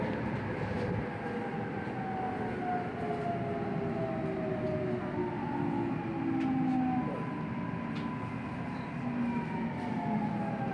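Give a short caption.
Korail Class 351000 electric train slowing on the approach to a station, heard from inside the car.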